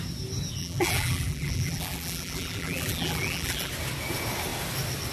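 Outdoor ambience with birds chirping briefly in short gliding calls, and a short sharp sound about a second in.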